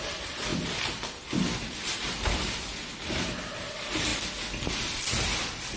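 Plastic sack rustling and crinkling as a cardboard box is worked loose and lifted out of it, with a few short knocks of handling.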